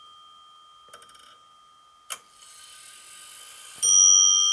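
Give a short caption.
Warmink Friesian-style 8-day wall clock striking on its bell.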